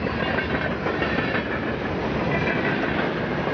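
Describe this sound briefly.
Diesel-hauled train approaching.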